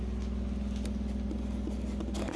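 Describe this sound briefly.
A steady machine hum with a low buzz, most likely the stick-welding power source running.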